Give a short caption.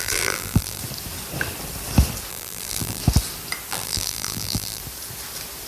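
Small metal carburettor parts clicking and knocking as the throttle linkage is slid into place on an SU carburettor body.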